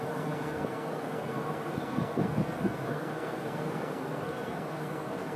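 A rail train of continuous welded rail cars rolling slowly over a steel deck girder bridge behind a diesel locomotive, with a steady engine hum and a few heavier wheel knocks about two seconds in.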